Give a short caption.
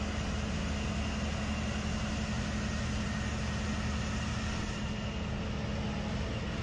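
New Holland CX5090 combine harvester running steadily at working speed as it cuts wheat and drives past, a loud, even drone with a strong low hum.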